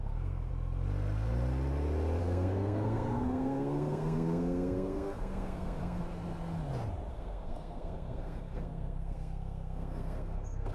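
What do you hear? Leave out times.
Kawasaki Z900's inline-four engine revving up.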